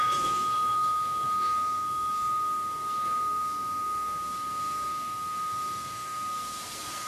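A meditation bell ringing on after being struck, one steady pure tone slowly fading as it marks the end of a zazen sitting. A sigh comes right at the start.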